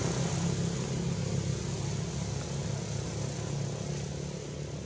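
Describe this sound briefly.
A motor engine running steadily with a low, even hum, slowly growing fainter.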